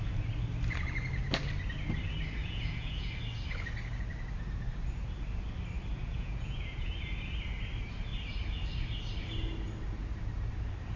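Birds chirping in quick repeated calls, in two spells, over a steady low rumble of background noise, with one sharp click nearly one and a half seconds in.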